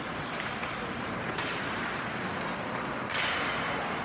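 Ice hockey play in an indoor rink: a steady hiss of rink noise with two sharp cracks from stick and puck play, a lighter one about one and a half seconds in and a louder one just past three seconds.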